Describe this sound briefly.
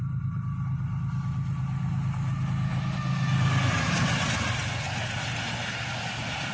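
GEU-40 diesel-electric locomotive approaching at speed.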